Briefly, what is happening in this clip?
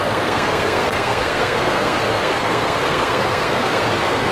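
A woodland stream running: a steady, even rush of flowing water.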